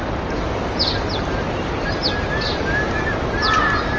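Small birds calling in the morning quiet: short high chirps repeated every second or so, with a few thin whistled notes in the later part, over a faint steady outdoor hiss.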